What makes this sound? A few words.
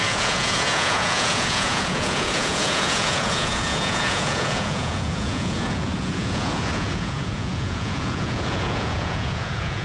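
jet engine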